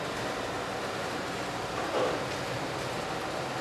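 Steady hiss of room noise, with one faint, brief sound about two seconds in.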